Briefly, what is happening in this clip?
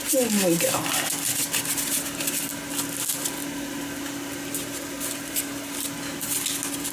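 Paper envelopes rustling and sliding against each other and the cutting mat as they are handled and folded.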